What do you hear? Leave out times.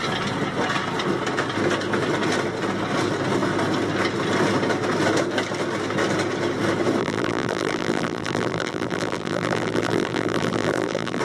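In-field batch dehusker running: a steady machine hum under a dense crackle and rattle as nuts in their husks and dry leaves are churned by the rotating steel drum in its hopper.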